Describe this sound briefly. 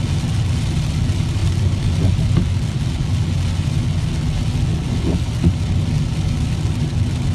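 Steady low rumble of a car driving at highway speed in heavy rain, heard from inside the cabin: tyre and road noise on the wet pavement with a hiss of rain and spray, and scattered light taps.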